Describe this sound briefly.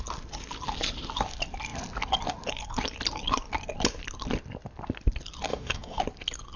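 Close-miked chewing of grilled daechang (beef large intestine), crunchy and wet.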